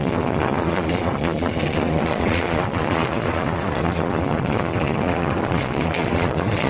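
Steady road traffic noise: an even rushing of vehicles and tyres on the road, with no distinct engine note or horn standing out.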